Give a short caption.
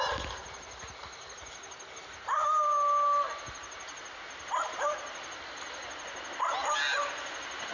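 A dog barking in short clusters of sharp barks.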